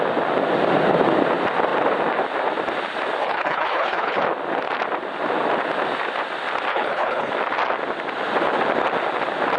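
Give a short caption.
Wind rushing over the microphone on a moving ferry's open deck, swelling and easing in gusts, over the wash of the sea.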